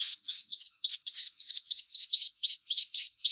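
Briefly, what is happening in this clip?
White-breasted waterhen chick peeping.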